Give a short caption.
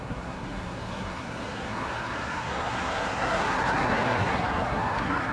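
A vehicle passing by.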